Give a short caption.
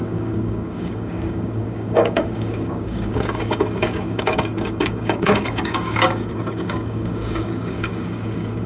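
Scattered light clicks, taps and short rustles of sprinkles and glitter being shaken from small plastic bottles into a glass baking dish, over a faint steady hum.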